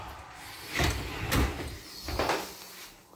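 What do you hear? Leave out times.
A wooden door being handled.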